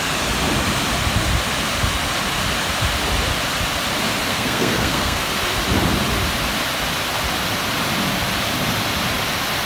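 Steady rushing of Manai Falls, a tall waterfall plunging into the gorge pool below, heard from above as an even hiss. Faint voices are audible now and then.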